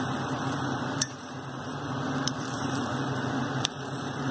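A steady low hum runs throughout, broken by three sharp clicks spaced about a second and a half apart.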